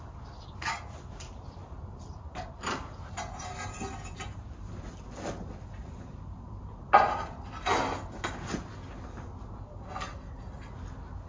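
Scattered clinks, knocks and scrapes of tools and materials being handled for tiling work, the loudest a sharp knock about six and a half seconds in, followed by another about a second later.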